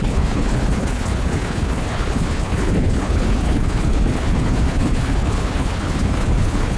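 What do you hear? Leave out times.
Heavy rain falling steadily, with low rolling thunder rumbling underneath.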